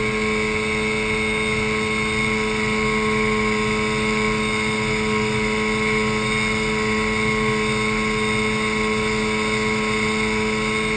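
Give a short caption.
Outboard motor of an inflatable dive boat running at a steady cruising speed, an even hum that does not change pitch.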